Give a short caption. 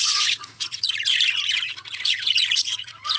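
Budgerigars chattering and calling continuously, a dense flock of rapid high-pitched calls.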